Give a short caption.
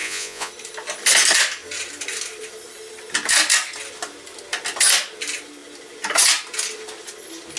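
Cordless drill countersinking and driving screws into a plywood board, with irregular sharp clicks and knocks as the drill and wood are handled and set down, over a faint steady hum.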